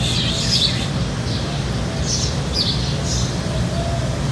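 Small birds chirping, short high chirps coming every second or so, over a steady low hum.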